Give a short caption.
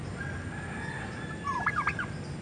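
Short, sharp bird calls repeated irregularly, often two or three close together, over a steady low background hum.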